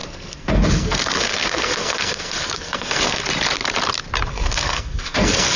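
Rubbish being rummaged through by hand in a wheelie bin: plastic bags and wrappers crinkling, with empty food cans knocking and clicking together. It starts about a second in and swells again near the end.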